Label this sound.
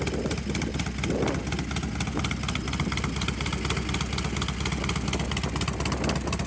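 motorcycle engine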